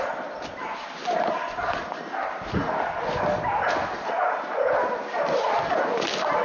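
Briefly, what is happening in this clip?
A pack of hunting dogs baying and yapping without pause, holding a wild boar at bay. Dead leaves rustle and twigs snap underfoot.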